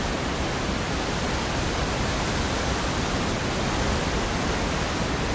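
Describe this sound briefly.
Waterfall: water pouring over a cascade, a steady rush.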